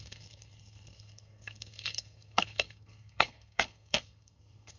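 Five sharp knocks of hard objects struck together, coming about a second apart near the middle.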